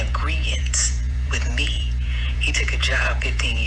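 A woman speaking, over a steady low hum.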